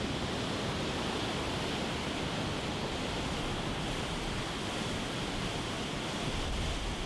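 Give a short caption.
Rough sea surf breaking and washing continuously, with wind buffeting the microphone as a low rumble.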